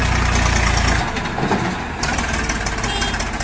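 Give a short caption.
Diesel engines of a backhoe loader and a farm tractor running.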